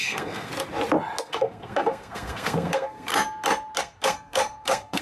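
Knife blade jabbed repeatedly into the sealant joint between a stainless steel sink rim and a laminate benchtop, cutting the old sink free. Sharp metal clicks, scattered at first, then a steady run of about three a second in the second half, with a faint ring from the steel sink.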